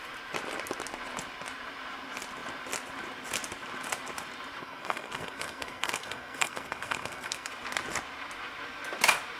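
Plastic bag of dry malt extract crinkling as it is handled and snipped open with scissors: many small crackles and clicks, with a louder crinkle about nine seconds in, over a faint steady hum.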